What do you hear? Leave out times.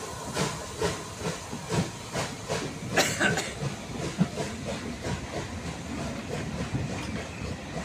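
Rebuilt Bulleid West Country class steam locomotive 34028 Eddystone pulling away from a standstill.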